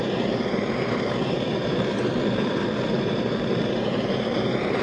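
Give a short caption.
Gas torch flame burning steadily with a loud, even rushing, heating a steel plate for tinning with solder.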